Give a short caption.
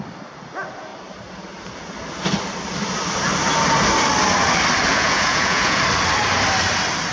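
Pesa ED74 electric multiple unit passing at speed.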